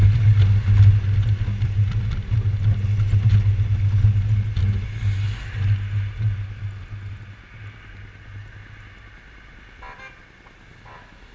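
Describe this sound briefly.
Vehicle horn honking in city traffic: a couple of short toots.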